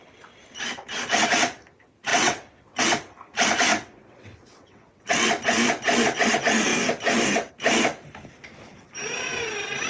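Small cordless drill pre-drilling pilot holes in a bed-frame panel, run in several short bursts and then one longer run of about two and a half seconds. A softer, wavering whine follows near the end.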